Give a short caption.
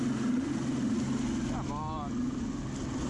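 Mercury OptiMax Pro XS two-stroke outboard running steadily at cruising speed with the boat on the plane, with wind and water rushing past the hull.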